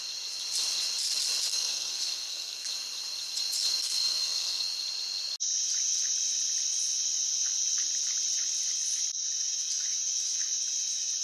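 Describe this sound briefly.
Night insect chorus trilling steadily.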